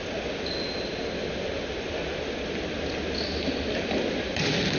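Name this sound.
volleyball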